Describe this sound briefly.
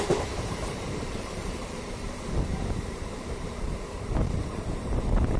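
Running noise of an electric suburban local train (EMU) heard from its open doorway.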